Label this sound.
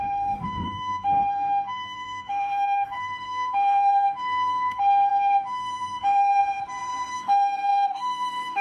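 ambulance siren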